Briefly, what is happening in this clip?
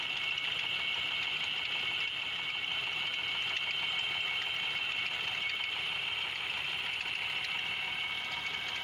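Bus's rear-mounted diesel engine running steadily in its open engine bay.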